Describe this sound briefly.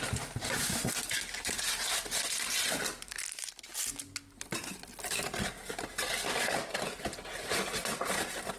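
Plastic wrapping crinkling and tearing as a trading card box is unwrapped and opened, with foil card packs handled and set down on a hard table.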